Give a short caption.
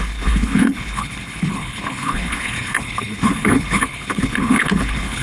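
Muffled low rumble of a stationary quad, heard through a GoPro's waterproof housing, with many irregular knocks and clicks as the rider shifts about on the machine.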